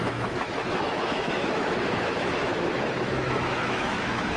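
Passenger train coaches rolling past, a steady faint noise of wheels on the rails.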